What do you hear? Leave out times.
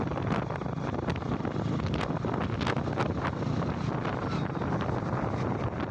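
Motorcycle riding along a highway: steady engine hum mixed with wind and road noise.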